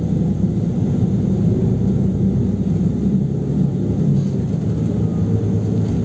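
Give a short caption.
City bus engine and road noise heard from inside the passenger cabin while the bus is under way.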